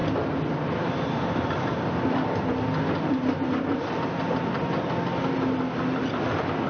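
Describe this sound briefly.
Caterpillar 352F XE crawler excavator travelling slowly on its tracks: the 12.5-litre Cat C13 ACERT diesel engine runs steadily under the clatter of the steel track chains.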